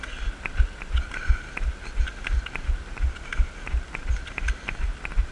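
Running on crutches: a steady rhythm of dull low thumps, about three a second, with faint clicks from the crutch strokes and footfalls on pavement.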